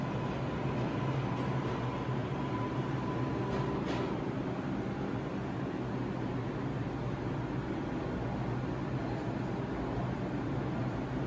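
R142 subway train standing in the station with its doors open, its equipment humming steadily. A thin high tone stops, with a sharp click, about four seconds in.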